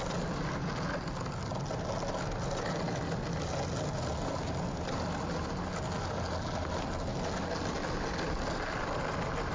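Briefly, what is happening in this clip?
Longboard wheels rolling steadily over rough asphalt, a continuous road rumble.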